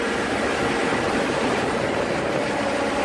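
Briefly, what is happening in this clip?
Tamrock Ranger 500 crawler rock drill's diesel engine running steadily.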